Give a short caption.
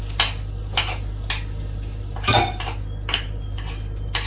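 A metal spoon clinking and scraping against a dish while scooping meat filling, about ten short clicks.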